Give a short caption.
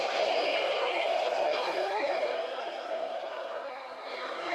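Radio-controlled Volvo L250G model wheel loader at work: its motors whine steadily.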